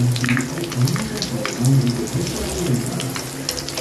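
Breaded chicken cheese balls frying in hot oil, with a steady sizzle and many small crackles. A low hum comes and goes underneath.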